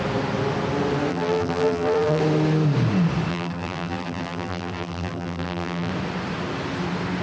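Busy city-street traffic: steady road noise, with one vehicle's engine growing louder and passing about three seconds in, its pitch dropping as it goes by.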